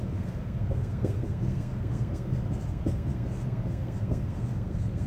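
Dry-erase marker writing on a whiteboard: many short, faint scratching strokes as words are written, over a steady low room hum.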